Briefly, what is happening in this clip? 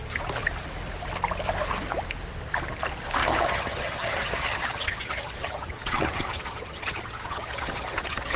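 Shallow water splashing and trickling, with irregular louder splashes over a steady running of water.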